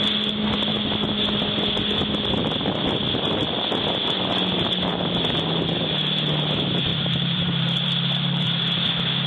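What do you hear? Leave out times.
Motorboat engine running steadily under way.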